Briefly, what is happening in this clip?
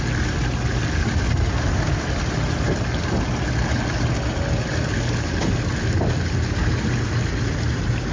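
Water lapping and sloshing over a steady low rumble, with a few faint knocks.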